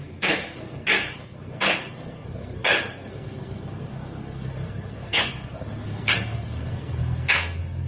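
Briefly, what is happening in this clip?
A series of sharp knocks with a short ring after each.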